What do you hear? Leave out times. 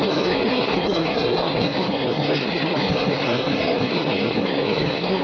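Express train coaches running at speed, heard from an open doorway: loud, steady wheel-on-rail running noise with a steady hum.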